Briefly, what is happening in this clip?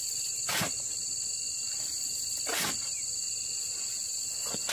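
Steady high-pitched insect chorus of crickets or cicadas.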